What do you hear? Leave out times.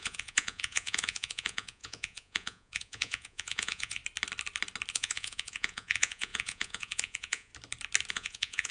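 Fast typing on a KBDFans D65 gasket-mount 65% keyboard with stock, unlubed Durock T1 tactile switches, a polycarbonate plate, case foam and PBT keycaps: a dense, continuous clatter of keystrokes.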